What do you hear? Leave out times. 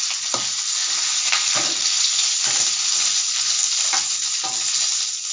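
Pieces of rendang beef sizzling as they fry in hot oil in a metal wok. The sizzle is a steady hiss, with scattered clicks and scrapes as a spatula and fork turn the meat and lift it out. The meat is fried through.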